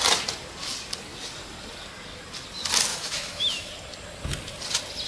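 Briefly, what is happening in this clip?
Dry, sun-dried mustard greens rustling faintly in short scattered bursts as hands stir them in a woven bamboo drying basket.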